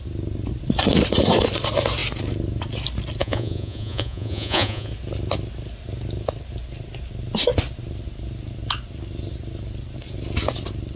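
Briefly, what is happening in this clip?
Domestic cat purring steadily while rubbing its face against a person's cheek.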